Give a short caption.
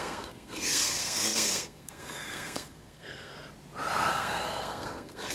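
A woman's faint, audible breathing as she paces her breath to a yoga cobra twist.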